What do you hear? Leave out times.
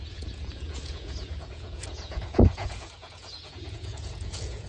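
Doodle puppies panting and sniffing as they play.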